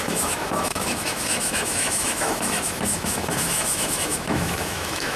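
Chalk writing on a blackboard: a run of short scratchy strokes, with two sharper taps of the chalk, one about half a second in and one near the end.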